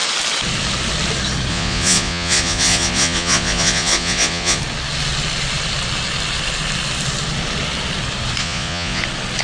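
Curry sizzling in a frying pan as a steady hiss, with a coarse sea salt grinder twisted over it about one and a half seconds in: a quick run of sharp clicks lasting nearly three seconds. A few scattered clicks near the end.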